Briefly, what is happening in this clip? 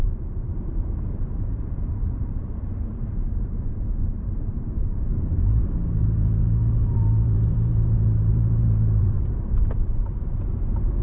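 Car driving: steady low engine and road rumble.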